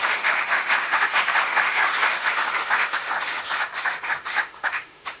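Audience applauding a speaker's introduction, thinning out and dying away about five seconds in.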